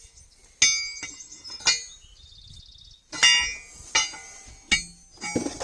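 Steel rotary cutter blades and bolts clinking against each other in their cardboard boxes as they are handled: a series of separate metallic knocks, each ringing briefly.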